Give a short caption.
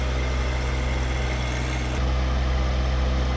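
John Deere 1025R compact tractor's three-cylinder diesel engine running steadily, a continuous low hum with no breaks.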